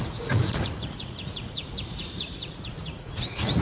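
Small bird chirping in a fast, even run of short high chirps, each sliding down in pitch, about six a second, starting about a second in. Two soft thumps in the first half second.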